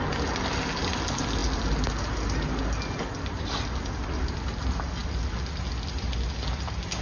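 Wash mitt scrubbing over soap-foamed car paint, a steady wet swishing with the fizzing crackle of suds and a few small clicks.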